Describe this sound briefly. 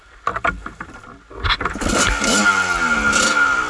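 Kawasaki KDX220 two-stroke dirt bike engine starting: a few knocks.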